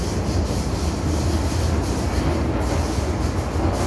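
Inside the passenger car of an MTR M-Train, running between stations: a steady, loud low rumble of wheels on rail with a hiss above it.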